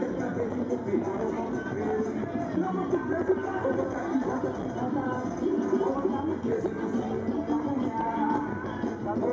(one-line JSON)
{"title": "Tambaú Beach, João Pessoa - Paraíba, Brésil - Spring, Sunday, early night.", "date": "2012-10-28 20:39:00", "description": "Típica comemoração popular na principal praia urbana de João Pessoa, após anunciado o vencedor das eleições para prefeito. Gravado andando com meu Lumix FZ 38. [A tipical popular commemoration to celebrate the new city's Mayor. Recorded walking with a Lumix FZ 38.]", "latitude": "-7.12", "longitude": "-34.82", "altitude": "8", "timezone": "America/Fortaleza"}